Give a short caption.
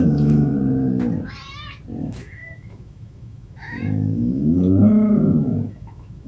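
Samoyed babbling: three long vocal calls whose pitch wavers up and down.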